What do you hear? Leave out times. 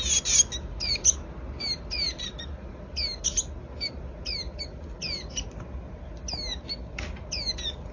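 A young Swinhoe's white-eye giving a rapid string of short, high, falling chirps, begging.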